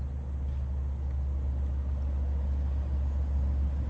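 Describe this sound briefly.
A KiwiRail DL class diesel-electric locomotive approaches with a steady low engine drone.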